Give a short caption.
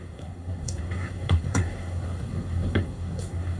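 Mukbang eating sounds.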